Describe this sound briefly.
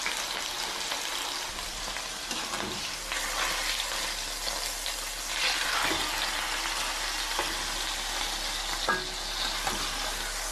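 Chicken breast searing in a frying pan: a steady sizzle, with a few knocks and scrapes of a utensil as the breast is turned.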